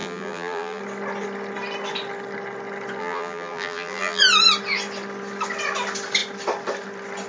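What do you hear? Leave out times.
Aquarium filter running: water trickling and bubbling over a steady low hum.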